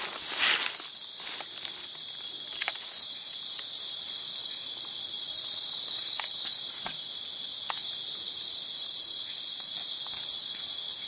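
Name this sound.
insects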